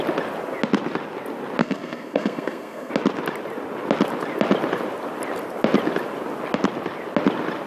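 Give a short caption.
Fireworks display.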